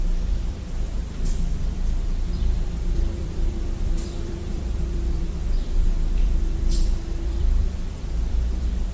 Tempelhofer Feld, Berlin, Deutschland - within deep manhole
havn't recognized this about 4 to 5 meter deep manhole before. standing wave of low frequency inside, and some dripping water. will reviste when outside sounds are present, which will probably influence the resonance inside. hot and quiet saturday morning.
Sony PCM D50, DPA4060)
Berlin, Germany, July 2013